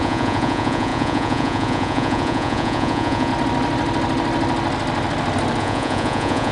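Baby Lock serger running at speed, stitching an overlock seam and trimming the fabric edge with its cutting blade: a steady, fast, even machine hum that stops near the end.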